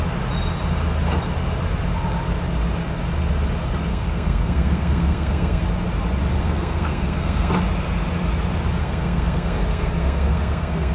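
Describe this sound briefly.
Steady low rumble of idling heavy-vehicle engines, with roadway traffic noise.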